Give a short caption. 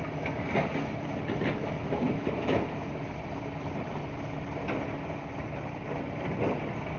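Heavy diesel engines of a log-grapple loader and a logging truck running steadily.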